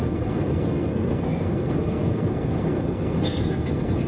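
Airbus A320 jet engines and airframe heard from inside the passenger cabin over the wing on the takeoff run: a loud, steady, deep rumble with a faint thin whine above it.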